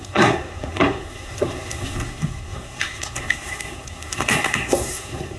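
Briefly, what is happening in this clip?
Sporadic clicks and clunks of engine parts and hand tools being handled while the upper intake manifold of a Jeep 3.8L V6 is reassembled.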